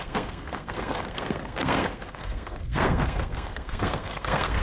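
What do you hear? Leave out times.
Heavy black silage plastic sheeting being pulled and handled, crackling and rustling in irregular bursts.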